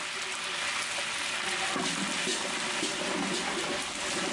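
Spice paste frying in hot oil in a large aluminium cooking pot: a steady sizzling hiss.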